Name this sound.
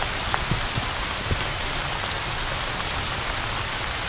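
rain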